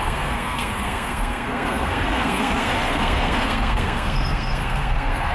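Road traffic passing on the bridge deck beside the walkway: a vehicle's tyre and engine noise swells to its loudest about halfway through and then eases off, over a steady low rumble.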